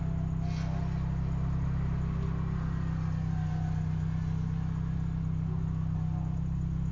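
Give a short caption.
Car engine idling steadily, heard from inside the cabin as an even low hum, with a few faint ticks.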